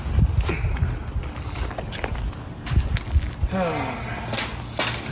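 Chain-link fence gate rattling and knocking as a person climbs onto it, with dull thumps and two sharp metallic clicks near the end. A short falling vocal sound, a grunt of effort, comes about three and a half seconds in.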